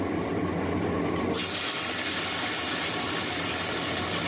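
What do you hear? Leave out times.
Pieces of bata fish going into hot mustard oil and frying, a steady sizzling hiss. A few pops from the hot oil come first.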